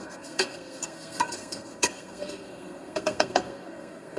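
A utensil stirring in a cooking pot, knocking and clinking against its sides a few times with a short ring. There is a quick run of four or five knocks about three seconds in.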